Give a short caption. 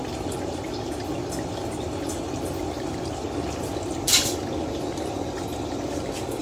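Gas burner of a portable mini glass furnace running steadily with a low rushing noise, its glory hole firing while glass is heated on a blowpipe.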